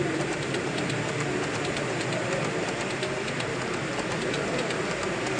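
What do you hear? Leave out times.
Model train coaches rolling along the track: a steady rolling noise with faint, rapid clicking of the wheels.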